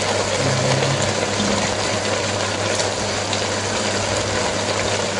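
Pot of beef pulao cooking on the stove with its water cooked off, a steady hiss with a low hum underneath and faint scattered pops.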